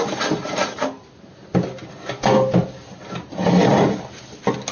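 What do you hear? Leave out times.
Air fryer drawer and basket scraping and shifting on a wooden tabletop as they are handled.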